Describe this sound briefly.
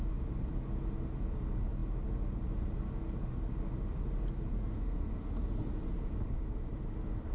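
Steady road noise inside a car cruising at highway speed: a low engine and drivetrain hum under the rumble and hiss of tyres on wet pavement, even throughout.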